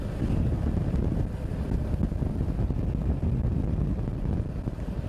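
Vehicle moving along a forest road: a steady low rumble of engine and road noise, with wind buffeting the microphone.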